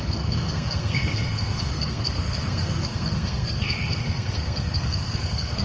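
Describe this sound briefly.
Forest ambience.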